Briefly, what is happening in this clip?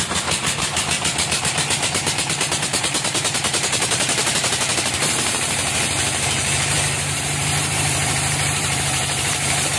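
Band sawmill machinery running with a steady, fast, regular knocking beat.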